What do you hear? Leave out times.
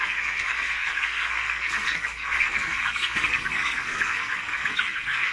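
A large flock of young broiler chickens peeping and chirping, many overlapping calls forming a steady, dense chatter.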